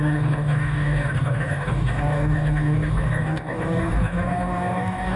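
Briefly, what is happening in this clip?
A four-cylinder enduro race car's engine heard from inside the car, accelerating hard under load.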